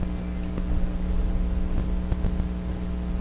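Low, steady electrical hum with background hiss and a few faint clicks.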